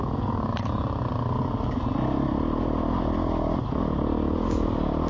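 Trail motorcycle engine running while riding, its pitch shifting with the throttle, with clatter from the bike. There is a sharp click about half a second in and two sharp ticks near the end.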